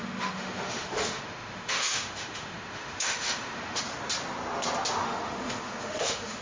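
Handling noise: irregular clicks and light knocks, about ten of them, the sharpest about two and three seconds in, as a cordless work light and tools are picked up and handled.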